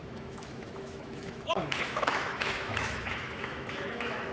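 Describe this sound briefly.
Table tennis rally: a few light ball hits.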